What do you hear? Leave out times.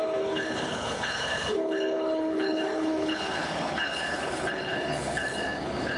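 The horn of an NJ Transit Alstom PL42AC diesel locomotive sounding a long series of blasts, about nine in all, most of them long, as the train approaches the grade crossing.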